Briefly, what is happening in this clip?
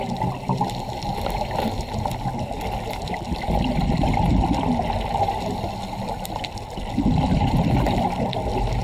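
Scuba diver's exhaled bubbles from a regulator, heard underwater.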